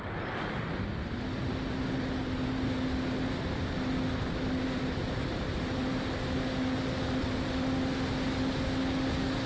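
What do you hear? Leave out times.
Onboard sound of a ParkZone T-28 park flyer's electric motor and propeller under a steady rushing of air over the airframe.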